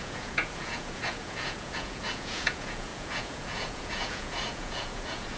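Hand carving chisel cutting into wood: a quick, irregular run of short scraping cuts, roughly two or three a second, with a few sharper clicks.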